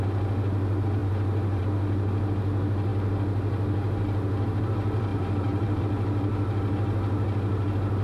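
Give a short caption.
Cabin drone of a Diamond DA42-VI's twin Austro AE300 turbo-diesel engines and propellers in steady cruise power, a constant low hum with steady tones above it.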